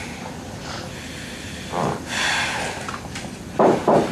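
A man struggling for breath: slow, rasping breaths, then three short, sharp gasps in quick succession near the end.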